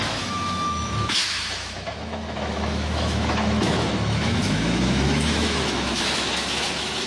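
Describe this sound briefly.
Forklift engine running and changing pitch as the mast pushes its forks into a drywall-and-metal-stud wall.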